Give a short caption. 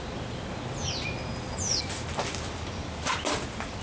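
Hard plastic clicks as a taillight housing is pressed and seated against the car body.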